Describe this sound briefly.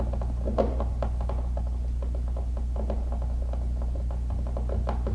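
Phillips screwdriver driving a screw through a plastic base plate into a plastic wall anchor: a run of small irregular clicks and creaks as the screw turns.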